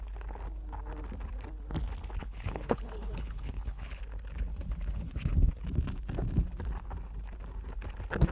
Forest Garden, UK - fallen apricot
fallen fruit attracting wasps and flies